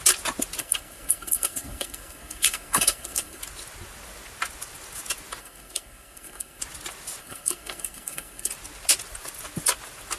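Irregular small clicks and light rattling of spade wire terminals being pulled off and pushed onto a Dyson DC50 brushroll circuit board by hand, with a few sharper clicks about two and a half seconds in and near the end.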